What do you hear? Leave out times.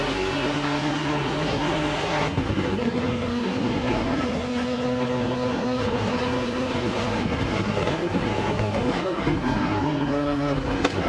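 Race car engine heard from inside the cabin under hard acceleration. Its pitch climbs steadily between gear changes.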